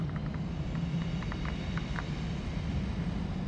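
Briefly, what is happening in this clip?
A train running out of sight: a steady low rumble that grows slowly louder, with a faint high whine over it.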